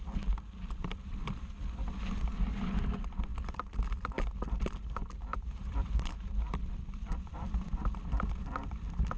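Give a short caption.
Mountain bike rolling fast down a rocky dirt trail: tyres and bike clattering over stones and ruts in a dense stream of irregular knocks, over a steady low rumble.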